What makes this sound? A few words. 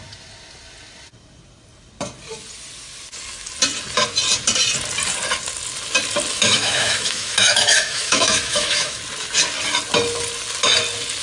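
frying potatoes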